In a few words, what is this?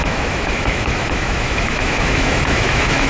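wind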